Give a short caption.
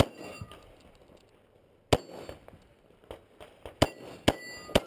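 Beretta 92A1 9mm pistol firing a string of shots, mostly in quick pairs with pauses between groups. Steel targets ring briefly with a pinging tone after some hits.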